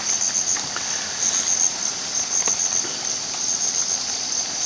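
Light rain pattering into a muddy puddle, with scattered single drops ticking, under a steady high-pitched insect trill that pulses.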